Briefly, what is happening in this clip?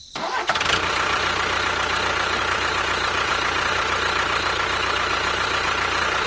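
Small electric motor of a miniature DIY tractor running in spells with clicks between them.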